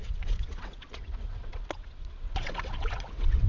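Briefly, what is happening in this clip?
Back of a knife scraping scales off a whitefish in quick, short strokes, each a small scratchy tick, over a steady low rumble.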